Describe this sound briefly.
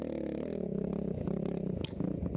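Yamaha WR450F dirt bike's single-cylinder four-stroke engine running on a trail ride, its pitch rising and falling again and again as the throttle is opened and shut. A few sharp clicks and knocks come from the bike over the rough ground.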